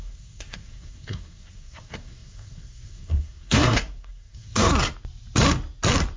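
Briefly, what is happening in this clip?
Metal tools and parts clanking and knocking while a bracket is taken off a truck engine.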